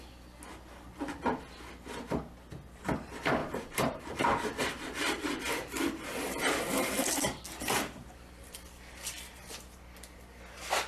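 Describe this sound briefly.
Small hand plane cutting along the rebate edge of an old wooden door held in a bench vise, squaring it and cleaning off old paint.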